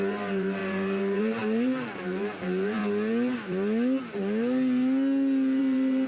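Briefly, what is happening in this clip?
Mountain snowmobile engine revving up and down with the throttle.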